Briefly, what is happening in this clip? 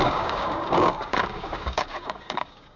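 A car tumbling after a collision.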